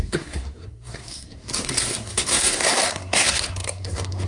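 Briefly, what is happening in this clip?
A cardboard shoebox being opened.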